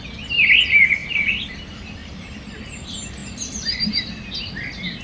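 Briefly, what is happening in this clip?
Songbirds singing in woodland.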